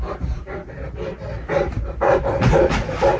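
Large Newfoundland dog panting close to the microphone, rhythmic breaths that grow louder about halfway through.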